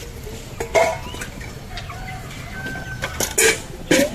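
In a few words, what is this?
frying oil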